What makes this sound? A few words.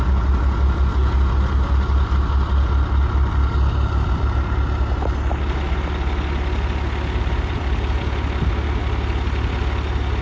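truck engine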